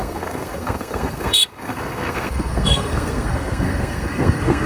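Motorcycle riding along, its engine running under wind noise on the microphone, the engine growing louder after about two and a half seconds. A short horn beep comes about one and a half seconds in.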